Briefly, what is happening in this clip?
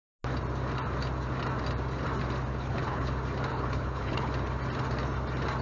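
Renault 656 tractor's diesel engine running steadily under load while driving a Renault 100 small square baler through its PTO shaft.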